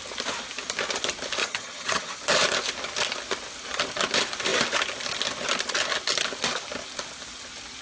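Plastic bag of dry stuffing mix crinkling and crackling in a stream of sharp little crackles as it is handled and pulled open.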